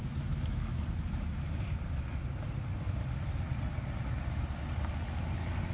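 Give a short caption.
Hot rod engines running loud and low as the cars drive past one after another.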